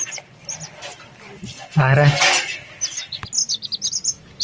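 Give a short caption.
Chicks peeping: short high cheeps repeated again and again.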